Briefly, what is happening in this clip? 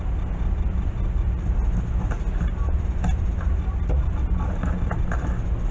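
Light rustling and small taps of card stock and washi tape being handled on a cutting mat, over a steady low hum.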